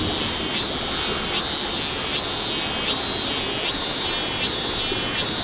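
A cicada calling outdoors in a steady series of rising, buzzing pulses, roughly one every three-quarters of a second, over soft outdoor ambience.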